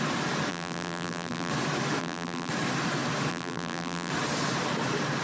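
Fully automatic soft-pack facial tissue packaging machine running: a steady, even mechanical din with no clear beat.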